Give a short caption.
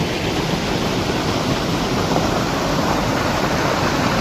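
Water pouring over the low stone weirs of a spring-fed pond.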